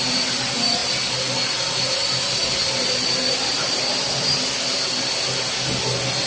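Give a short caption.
Parrot AR.Drone 2.0 quadcopter hovering: its four motors and propellers give a steady high whine over a lower buzz, the pitch wavering slightly.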